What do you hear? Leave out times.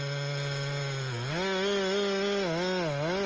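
Gas chainsaw running at full throttle while cutting through the trunk of a large sweet gum tree.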